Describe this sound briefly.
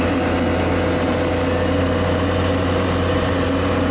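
John Deere 7530 tractor's six-cylinder diesel engine running steadily while stuck in deep mud.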